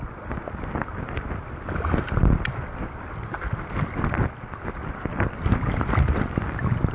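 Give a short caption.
Action camera submerged in a shallow river: muffled sloshing with irregular knocks and bumps as it moves through the water.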